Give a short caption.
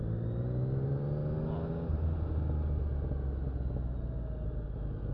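Yamaha XSR900's three-cylinder engine pulling away and accelerating.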